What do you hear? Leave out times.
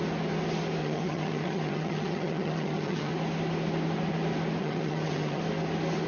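Steady hum of an air scrubber's fan running throughout.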